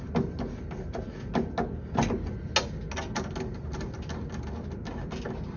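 Scattered light clicks and taps of hands fitting and tightening the clamp on the coupling of a gas boiler's air intake pipe, a few sharp ticks spaced irregularly over a faint steady background.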